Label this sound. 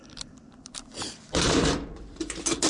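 cordless drill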